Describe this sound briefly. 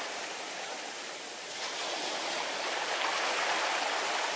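Small ocean waves breaking close by on a sandy beach, foam hissing as the water washes up and drains back over the sand.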